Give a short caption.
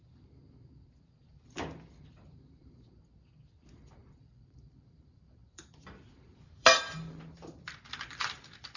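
Irregular clicks, taps and knocks of hands working wires and a tool at a boiler's switching relay.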